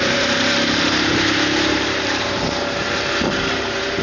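Small outboard motor on an inflatable dinghy running at speed, its engine note shifting a little, over wind and water noise.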